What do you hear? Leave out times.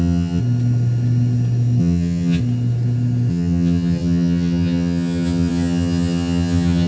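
Passenger jet's engines heard from inside the cabin at takeoff power, a loud, steady drone.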